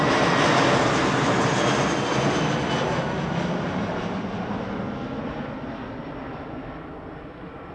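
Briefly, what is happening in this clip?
Twin jet engines of a Spirit Airlines Airbus A320-family airliner at full power in a go-around, climbing away and passing overhead.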